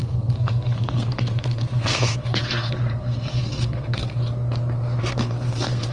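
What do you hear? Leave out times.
Plastic and paper wrappers of small blind-bag packets crinkling and rustling as they are handled on a table, with scattered light taps, over a steady low hum.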